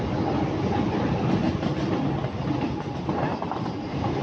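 Mumbai suburban local train running at speed through a tunnel, heard from the open doorway: loud, steady noise of the wheels on the rails, with a faint steady whine.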